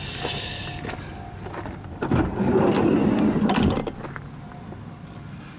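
A brief hiss at the start, then a sharp knock about two seconds in, followed by about a second and a half of rattling and scraping that ends in a second knock.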